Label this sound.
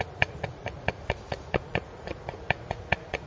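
hatchet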